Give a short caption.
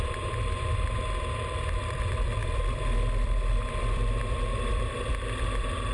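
Motorcycle cruising at steady road speed, heard from a camera mounted by the front fender: heavy wind rumble on the microphone over engine and tyre noise, with a thin whine that drifts slowly up and down in pitch.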